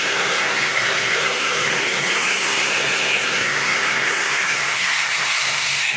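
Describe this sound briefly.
Hand-held hair dryer blowing with a steady rushing hiss.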